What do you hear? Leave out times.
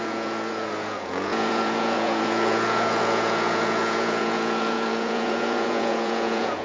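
Handheld two-stroke gas blower running at high speed, blasting sawdust off a portable bandsaw mill.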